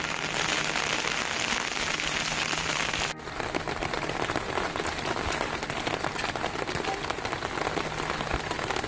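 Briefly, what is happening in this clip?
Monsoon rain falling steadily, an even hiss that breaks off for an instant a few times.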